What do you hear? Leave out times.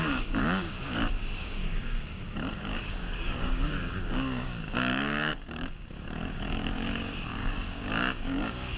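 Yamaha YZ250F four-stroke single-cylinder motocross bike engine being ridden hard, its pitch rising and falling again and again as it revs through the gears, with frequent knocks mixed in.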